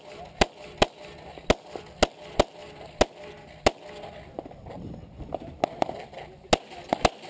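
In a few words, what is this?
pistol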